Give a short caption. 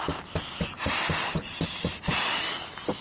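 Someone blowing up an inflatable camping pillow by mouth: four long puffs of breath, with short taps and rustling of nylon gear in between.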